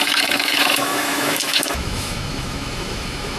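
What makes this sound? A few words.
wrench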